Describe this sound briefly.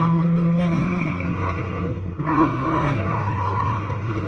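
1973 BMW CSL's straight-six racing engine at full race pace, its pitch climbing as it pulls through the gears and dropping back as it lifts and brakes, over and over.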